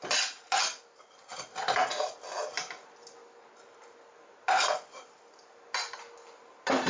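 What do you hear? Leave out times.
Metal spatula and spoon scraping and knocking against a nonstick frying pan and a bowl, in irregular clusters of clatter with short pauses between them.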